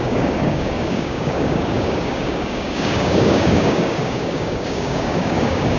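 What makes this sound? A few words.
ocean waves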